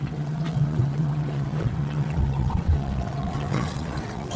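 A boat's motor running steadily at trolling speed: a low hum with a held tone. A brief hiss comes in near the end.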